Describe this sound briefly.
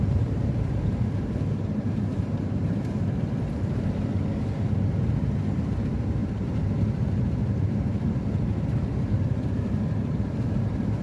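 Steady road and engine noise of a car cruising at constant speed, heard from inside the cabin: a low, even rumble with no changes.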